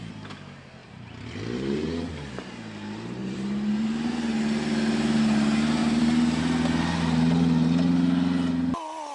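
Suzuki off-road 4x4's engine revving up and down as it drives through the mud, then running steadily at high revs as it passes close. About eight and a half seconds in, the sound cuts abruptly to a different, higher-pitched engine whine that wavers in pitch.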